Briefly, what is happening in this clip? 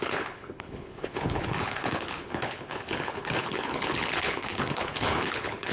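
Metallised anti-static shielding bag crinkling and crackling as it is unfolded and pulled off a graphics card, in several bouts with brief pauses.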